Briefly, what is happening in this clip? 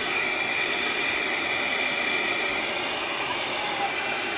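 Cigarette-lighter-powered Piranha handheld car vacuum running steadily, a rushing-air noise with a faint high whine, as its nozzle sweeps the car's floor carpet.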